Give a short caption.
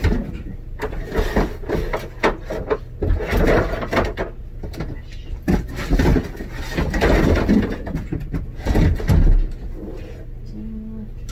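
Rummaging out of view.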